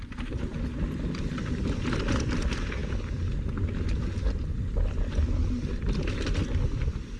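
Mountain bike riding fast down a dirt trail: knobby tyres rolling over packed dirt with a constant low rumble of wind on the camera microphone, and scattered rattles and knocks from the bike over bumps.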